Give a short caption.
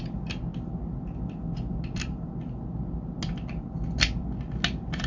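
Steel key sliding into the brass cylinder of a T-Rex CM830C steering wheel lock and working it, with scattered sharp metallic clicks.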